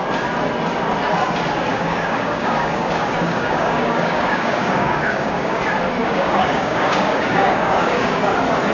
Fruits and vegetables wholesale market
Sony Hi-MD MZ-RH1 +Sony ECM-MS907
8 March 2012, 06:02